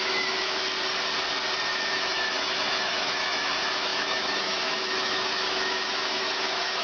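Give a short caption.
Long-reach electric drywall sander sanding a plaster ceiling join, with a dust-extraction vacuum drawing through its hose. It makes a steady whir with a hum and a higher whine that wavers a little in pitch.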